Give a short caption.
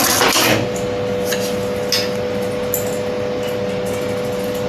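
HY-B02 automatic transformer tape-wrapping machine running one wrap cycle.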